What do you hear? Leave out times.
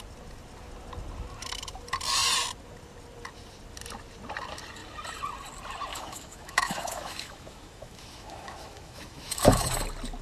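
Short bursts of splashing as a big hooked pickerel thrashes at the side of the canoe.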